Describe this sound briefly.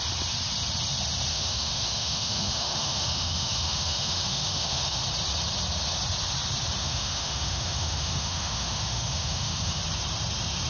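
A steady, high-pitched insect chorus over a low rumble.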